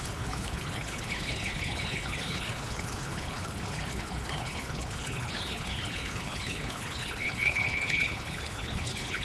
Recording from stream in Compton Gardens and Arboretum
Arkansas, United States, 22 April 2022, 07:49